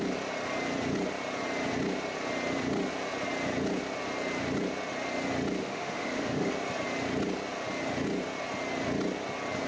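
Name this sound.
generator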